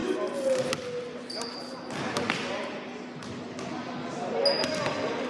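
Several sharp knocks, some echoing in a hard-walled hall, over background voices and a steady low hum, with two short high squeaks.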